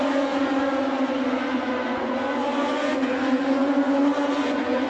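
MotoGP racing motorcycles' engines at high revs as a group of bikes runs through a corner, a loud, continuous engine note that holds fairly steady with small wavers in pitch.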